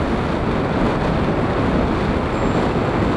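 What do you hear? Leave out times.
Steady rush of air and propeller noise on the onboard camera of a Bixler 3 electric RC plane in flight, with a thin high whine coming and going.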